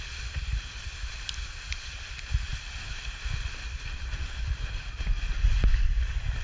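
Toboggan sliding fast over packed snow: a steady scraping hiss, with wind rumbling on the camera microphone. A sharp knock about five and a half seconds in as the sled jolts.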